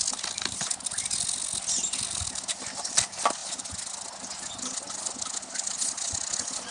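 Kitchen scourer pad scrubbing the end of a Yamaha XS650 camshaft: a faint, fast scratchy rubbing on metal, with a couple of light knocks a little after two and a half seconds in. The scuffing roughs up the shaft where the new cam seal will run.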